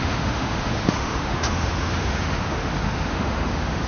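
Steady outdoor hiss of wet snow and sleet coming down, with two faint ticks about one and one and a half seconds in.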